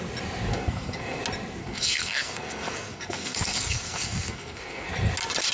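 Wooden ramrod sliding and scraping inside the bore of a Pedersoli Mortimer 12-gauge muzzle-loading shotgun, ramming a wad down the barrel. There are a few rubbing strokes, the loudest about five and a half seconds in.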